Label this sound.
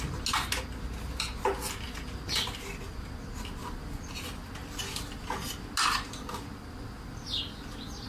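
bird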